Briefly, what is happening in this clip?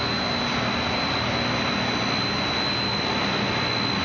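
Machinery of a snack extrusion processing line running: a steady, dense mechanical noise with a constant high-pitched whine.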